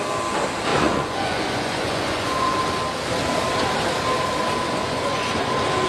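Steady machinery noise of a car-body assembly line with industrial robots. A brief swell comes about half a second in, and a thin steady whine sets in about two and a half seconds in.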